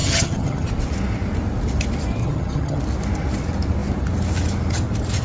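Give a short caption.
A sheet of paper being folded, creased and tucked by hand: irregular crinkles and rustles, with a steady low background rumble.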